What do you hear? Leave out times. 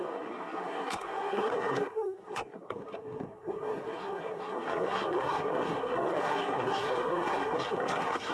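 Rushing wind and rattling picked up by a balloon payload's onboard camera.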